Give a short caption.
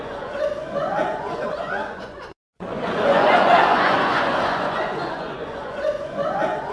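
Laughter.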